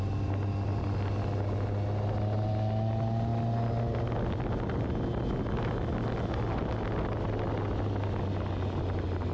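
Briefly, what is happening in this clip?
Motorcycle engine running under way, with wind buffeting the microphone.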